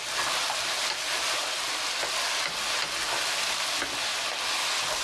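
Pork ribs and diced vegetables sizzling in a wok as they are stir-fried with a wooden spatula, a steady hiss with a few sharp knocks and scrapes of the spatula against the pan.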